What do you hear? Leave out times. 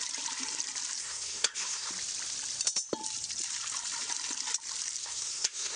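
Steady stream of water pouring from a spout onto stone and splashing over hands rinsing beneath it, with scattered short knocks and clinks from a metal pot and tray.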